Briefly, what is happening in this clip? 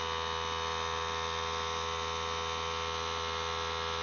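Air compressor running steadily with a loud, even motor hum, supplying air to inflate a car tire.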